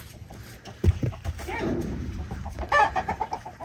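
Chickens clucking, with a quick run of clucks about three seconds in that is the loudest sound. A couple of low thumps come just after a second in.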